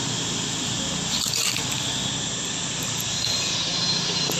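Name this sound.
ambience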